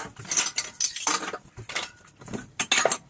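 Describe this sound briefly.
Clean plates and dishes clinking and clattering as they are unloaded from a dishwasher and stacked away: a string of irregular sharp clinks and knocks.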